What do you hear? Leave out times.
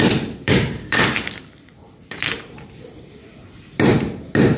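Small hammer striking a disc of ice on a hard stone tile floor, cracking it into chunks.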